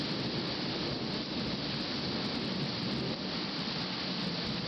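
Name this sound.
thunderstorm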